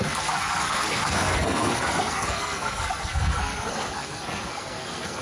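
Gentle lagoon surf washing on the sand, with wind buffeting the microphone in low rumbles about one and a half seconds in and again near the middle.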